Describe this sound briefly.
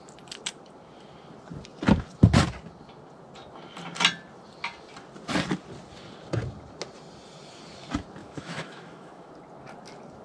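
Small steel hardware (bolts, nuts and washers) clinking and rattling as it is handled and set down on a plywood workbench.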